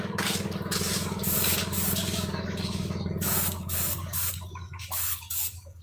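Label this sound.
airbrush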